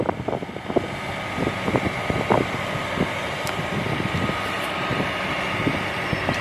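Outdoor background noise: a steady hum with wind on the microphone, and a few faint light knocks here and there.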